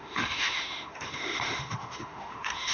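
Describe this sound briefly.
Needle-nose pliers working at a clock's mainspring barrel held in a gloved hand: irregular small metal clicks with short bursts of scraping and rubbing. The barrel holds a rusty mainspring.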